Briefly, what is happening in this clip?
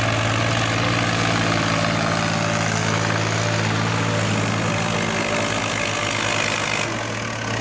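Diesel tractor engines, a New Holland and a Swaraj 855 FE, running steadily under load while pulling disc harrows through the soil.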